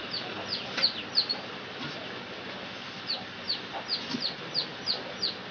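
A bird chirping: two quick runs of short, high, falling notes, about three or four a second, over a steady background hiss.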